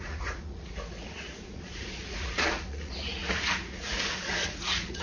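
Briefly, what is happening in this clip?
A handful of light knocks and taps from handling the mixing bowl of rub and the foil pan of ribs on a kitchen counter.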